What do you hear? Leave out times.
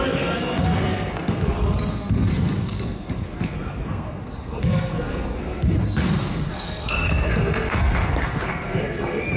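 Volleyball players' voices in a large gym hall, with sneakers squeaking in short high chirps on the wooden court and a volleyball bouncing and being hit now and then.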